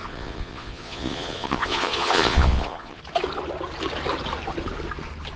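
Water splashing and sloshing as a hooked conger eel thrashes in a shallow rock pool while it is held for unhooking, loudest about two seconds in.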